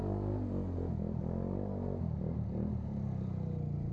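Sprint Max scooter's GY6 single-cylinder four-stroke engine running at low road speed, its revs rising and falling as the throttle is worked.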